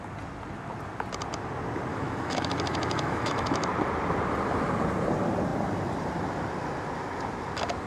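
A road vehicle passing by: its tyre and engine noise swells to a peak about five seconds in, then fades away. Short runs of rapid high clicking come in about three seconds in and again near the end.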